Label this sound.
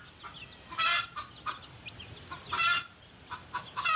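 chicken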